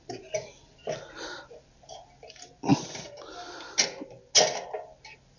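Handling noise as a carburetor is fitted back onto a portable generator's small engine: scattered light scrapes and rattles of metal parts, with two sharp clicks about four and four and a half seconds in.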